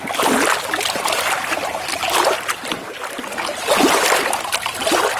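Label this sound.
water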